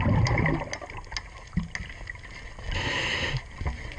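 A scuba diver breathing through a regulator, heard underwater: a loud rush of exhaled bubbles in the first second, then a hissing inhalation about three seconds in, over scattered faint clicks.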